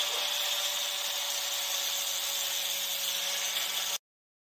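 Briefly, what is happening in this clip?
A wood chisel cutting into a wooden block in a series of short scraping strokes and knocks.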